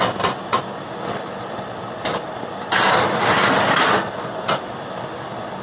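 Stainless steel kitchen tongs clicking three times, then a metal oven rack sliding in on its runners with a loud scraping rattle for about a second, starting about two and a half seconds in, followed by a single knock.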